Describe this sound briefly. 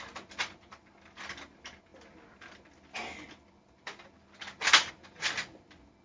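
Nerf blasters firing and foam darts striking: an irregular series of sharp clicks and snaps.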